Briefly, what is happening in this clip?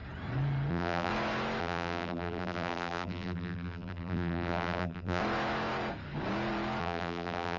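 Monster truck's supercharged V8 engine heard from inside the cab during a competition run, held at high revs.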